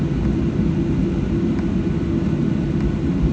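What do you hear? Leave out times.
Steady low drone of a Boeing 737-800 airliner's CFM56 jet engines, with faint steady whines above it and no change in level.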